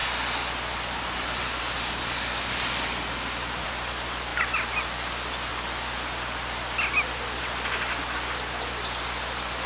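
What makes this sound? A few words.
bird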